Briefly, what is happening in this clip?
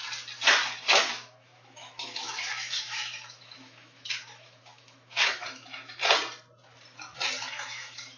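Trading cards and their foil pack wrappers being handled: a run of short, crisp swishing rustles, several coming in quick pairs, with two longer stretches of crinkling in between as packs are opened and cards are slid out and dealt onto a pile.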